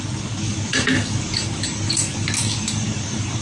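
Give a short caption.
Kitchen utensils at work: scattered clicks and taps of a knife cutting meat against a plate.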